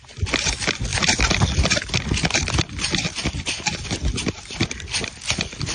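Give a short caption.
A person running through dry fallen leaves: quick, uneven crunching footsteps with rustling of leaf litter.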